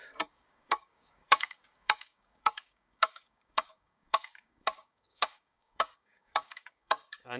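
Side axe chopping into a split ash stave: a run of about fourteen short, sharp strikes, evenly spaced at roughly two a second, cutting hatch marks up the side of the stave.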